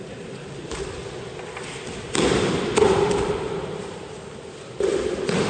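Aikido partners thrown down onto tatami mats in breakfalls: two falls about two and a half seconds apart, each a pair of heavy thuds half a second apart that fade out slowly in the hall.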